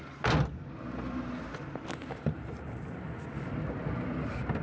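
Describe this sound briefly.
Maruti Suzuki Eeco van.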